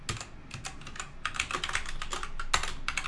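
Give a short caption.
Typing on a computer keyboard.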